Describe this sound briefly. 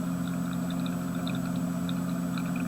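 Beechcraft G36TN Bonanza's six-cylinder piston engine running steadily at low power while lining up for takeoff, a faint, low, even drone.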